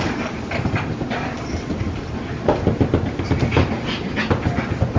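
Seven-week-old French Bulldog puppies panting as they play, with irregular light clicks and rustles of paws and toys on a blanket.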